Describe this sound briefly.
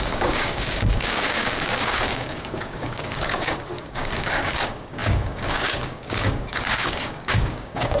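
Cardboard hobby box of 2023 Bowman Draft jumbo packs being opened, and its foil-wrapped card packs crinkling and rustling as they are pulled out and set down, with light knocks of packs and box on the table.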